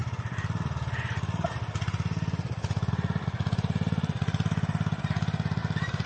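Small engine of a walk-behind power tiller running steadily under load as its rotary tines churn soil up a slope.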